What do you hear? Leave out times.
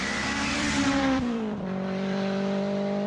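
Turbocharged Honda Civic Si four-cylinder accelerating hard.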